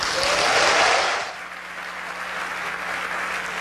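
Audience applauding in a concert hall, loudest for the first second and a half, then dying away to scattered faint clapping.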